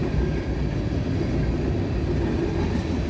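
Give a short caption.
Freight train of covered hopper cars passing close by: a steady, loud rumble and clatter of steel wheels rolling on rail.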